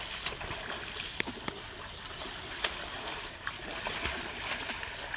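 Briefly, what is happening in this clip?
Water splashing and sloshing in a swimming pool from a swimmer's front crawl strokes, a steady wash of water with frequent short, sharp splashes.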